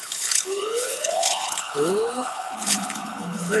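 Coin-operated car-wash vacuum motor starting up: a whine that climbs in pitch for about a second and then holds steady. A lower steady hum joins it about three seconds in.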